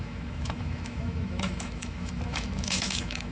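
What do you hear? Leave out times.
A clear plastic case being handled: scattered plastic clicks, taps and rustles in a few short clusters, over a faint steady hum.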